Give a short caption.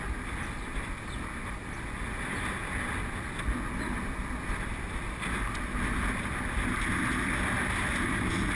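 Wind rushing over a GoPro's microphone, with the rumble of mountain-bike tyres rolling on tarmac.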